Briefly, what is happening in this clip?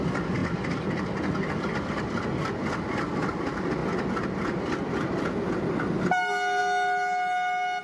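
Several ALCO WDG3A diesel locomotives pulling a heavy freight train past, their engines giving a steady drone over the clatter of wheels on the rails.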